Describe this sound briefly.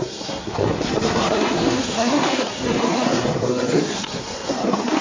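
Snowboard sliding and turning through deep powder snow: a loud, continuous rushing hiss that swells and fades with each turn, with scraping streaks, mixed with wind on the camera microphone.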